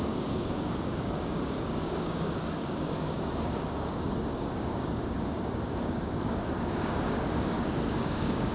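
Surf washing onto the beach, a steady rushing noise, with wind buffeting the microphone.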